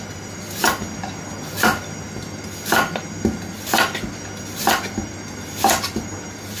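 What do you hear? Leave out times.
Cleaver chopping carrots on a chopping board.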